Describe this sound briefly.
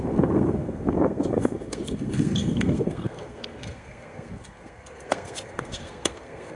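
Tennis ball being hit by rackets and bouncing on a hard court during a rally: a series of sharp, separate pops.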